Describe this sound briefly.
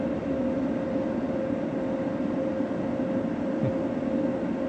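Steady machine hum: a constant mid-pitched tone over an even whirring noise, unchanging throughout.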